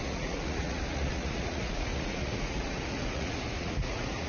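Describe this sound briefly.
Steady rushing of a mountain waterfall and the rocky stream below it.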